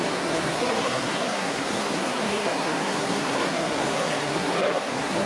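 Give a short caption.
Water rushing and churning into a lock as it floods, a loud steady rush of white water around a small moored boat.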